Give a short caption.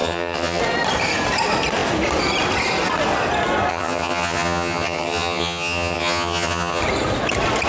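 Badminton doubles play in a large hall: repeated sharp racket hits on the shuttlecock and footwork on the court floor, mixed with the voices of players and people around the courts.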